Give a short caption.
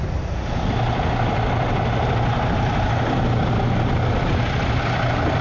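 Semi-truck's diesel engine running, heard from inside the cab, with a steady rush of road noise.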